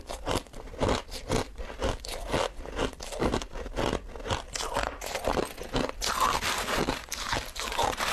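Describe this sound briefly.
Crushed ice being bitten and chewed close to a clip-on microphone: a dense, unbroken run of sharp crunches.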